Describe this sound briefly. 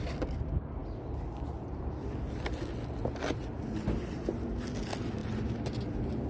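Paper food bag and wrapper being handled, with short crinkles and taps, over a steady low background rumble.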